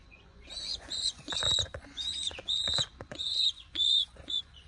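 A young bird peeping over and over in high, short calls, about two a second: food-begging calls. A few sharp clicks come in among the peeps.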